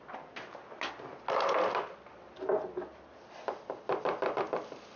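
Plastic cup and frozen cubes being handled: a few light knocks and a louder clatter. Then sodium hydroxide is poured from a plastic container onto frozen noni-water cubes in a plastic cup, heard as a quick run of small ticks and then a soft steady hiss.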